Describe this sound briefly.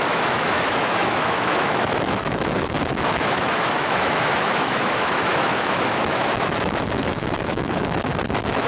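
Wind rushing over a microphone moving at downhill speed, mixed with the hiss of wheels on wet asphalt.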